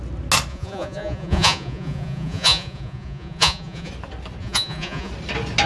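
Steel hammer blows driving a king pin bush into a truck steering spindle's bore: sharp metallic strikes with a short ring, about one a second, the last two weaker.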